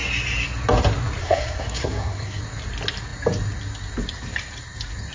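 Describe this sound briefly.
Wooden spoon stirring chunks of meat in water in a pot, with sloshing water and a few sharp knocks.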